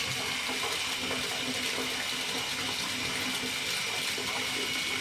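Water running steadily, an even trickling pour.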